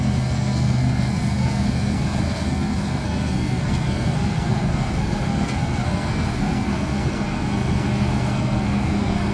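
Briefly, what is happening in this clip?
New Holland TC5070 combine harvester running steadily while cutting and threshing wheat, a continuous low engine and machinery drone.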